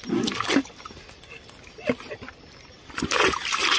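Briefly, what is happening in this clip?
A landed stingray flapping on wet rocks.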